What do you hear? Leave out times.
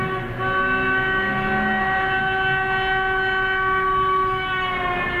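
A car horn held down as the car drives past a stationary listener on the sidewalk.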